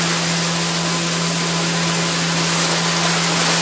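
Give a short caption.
Small motorboat's engine running at a steady speed: a constant low drone under a steady hiss of wind and rushing water.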